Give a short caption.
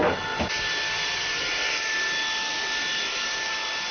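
Dreame cordless stick vacuum running with a steady motor whine on a tiled floor.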